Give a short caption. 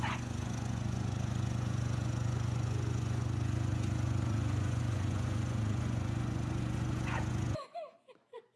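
Walk-behind gasoline lawn mower's small engine running steadily.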